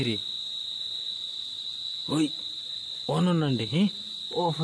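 Night insects, likely crickets, trilling as one steady high tone throughout. Short snatches of people's voices cut in over it a few times, loudest about three and a half seconds in.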